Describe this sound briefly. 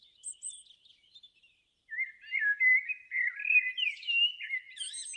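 Songbirds singing in bursts of quick chirps and warbling trills.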